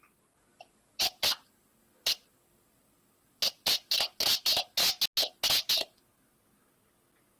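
Short, loud, breathy puffs close to the microphone from a person. There are a few scattered ones, then a quick run of about a dozen in the middle before they stop.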